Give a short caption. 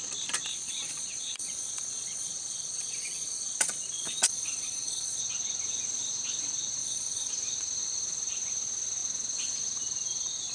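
Steady high-pitched insect chorus of forest crickets or cicadas.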